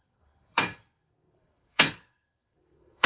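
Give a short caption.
Sledgehammer blows on a steel knockout pipe, driving the shaft out of a Porsche 944 torque tube.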